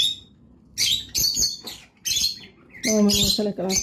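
Birds chirping in short high bursts, several times a second at points. A voice reciting Arabic prayers comes in about three seconds in.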